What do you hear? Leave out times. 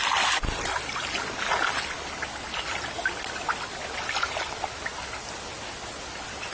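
Muddy pond water splashing and sloshing in irregular bursts as two people wade through it dragging a mosquito net.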